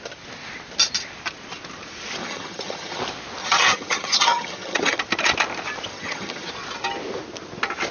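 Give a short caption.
Knife and metal plates being handled close up: irregular metallic clinks, taps and scrapes, some sharper than others.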